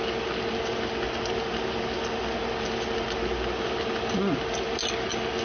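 Pan of chicken noodle soup simmering on the stove: a steady soft hiss over a low, even hum.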